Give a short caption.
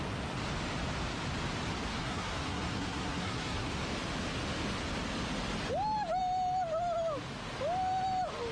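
Waterfall and stream cascades rushing heavily, a steady loud roar of falling water after heavy rain.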